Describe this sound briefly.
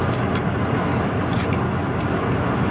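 Steady road and wind noise inside a car cabin, with a few faint ticks of fingernails picking at plastic packaging.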